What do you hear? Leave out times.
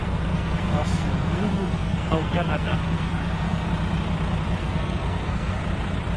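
Coach bus engine idling steadily close by, a constant low hum.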